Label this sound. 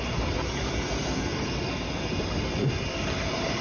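knocks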